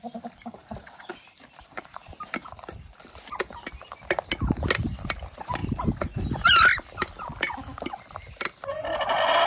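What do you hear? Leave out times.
Chickens' beaks tapping and pecking against an enamel feeding plate as they eat worms.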